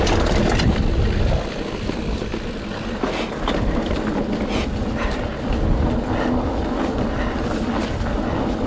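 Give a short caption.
Mountain bike (a GT Sanction enduro bike) descending a rough trail, heard from a chest-mounted GoPro: heavy wind rumble on the microphone with rattles and knocks from the tyres and bike over rough ground.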